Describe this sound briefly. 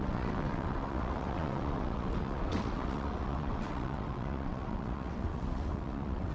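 Steady urban background noise of road traffic and a railway station, dominated by a deep low rumble, with a few faint ticks.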